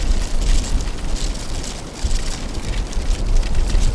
Lithuania, Utena, dried leaves
dried leaves in a strong wind